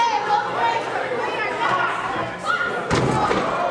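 A wrestler's body slamming onto the wrestling-ring mat with one loud thud about three seconds in, over the voices of the crowd.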